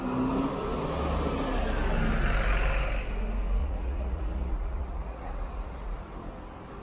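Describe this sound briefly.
A diesel city bus driving past close by.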